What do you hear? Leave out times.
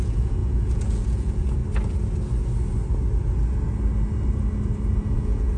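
Steady low rumble of a Boeing 737-8 airliner cabin, with a constant hum underneath. A few brief paper rustles and clicks stand out as the safety card and menu pages are handled.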